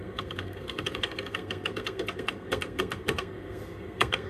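Keys being typed on a Toshiba T3200SX laptop keyboard: a quick run of key clicks for about three seconds, then two more near the end.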